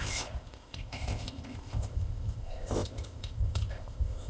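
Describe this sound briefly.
Metal spoons scraping and clinking against a large metal bowl of bamboo-shoot curry as several people scoop it up, in short scattered strokes.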